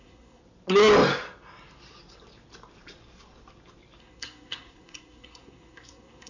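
A man gives one loud throat-clearing cough about half a second in, a reaction to the burn of extremely hot fried chicken. After it come faint chewing sounds and a few light clicks of a fork in a small bowl of greens.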